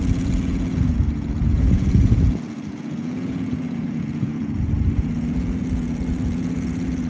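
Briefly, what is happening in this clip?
Moki S180 five-cylinder radial engine of a large RC F4U Corsair model running.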